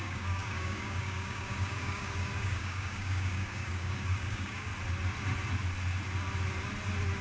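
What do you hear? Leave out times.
Dirt bike engine running hard at a steady high speed, its pitch wavering only slightly, heard from an onboard camera with heavy wind rush on the microphone.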